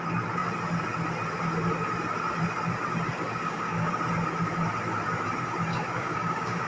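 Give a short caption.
Steady background hum and hiss of room noise.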